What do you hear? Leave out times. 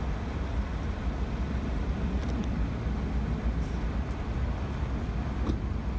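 Steady low rumble of a moving road vehicle, with a few faint clicks.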